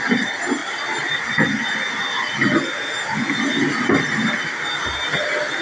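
Corded vacuum cleaner running steadily with a high motor whine, its head knocking now and then as it is pushed along the hardwood floor against the baseboard.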